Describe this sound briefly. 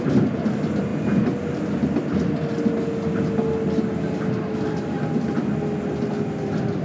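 Inside a Tokyo Monorail car running between stations: a steady rumble from the rubber-tyred running gear on the track beam.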